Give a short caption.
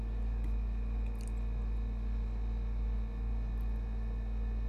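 A steady low hum with several faint held tones above it, and a few faint high ticks scattered through it.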